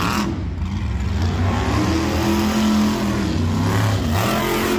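Monster truck engine running loud and revving, its pitch climbing to a peak about two and a half seconds in and then dropping off.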